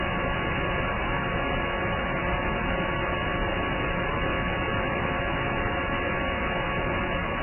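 Steady, faint electrical hum with hiss, unchanging throughout, with no knocks or other events.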